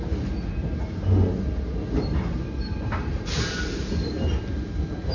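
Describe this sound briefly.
Korail 311000-series electric multiple unit with a Toshiba GTO-VVVF drive, heard from inside the car as it runs out of the station: a steady low rumble of the car, with wheels knocking over rail joints and points several times and faint tones from the traction inverter.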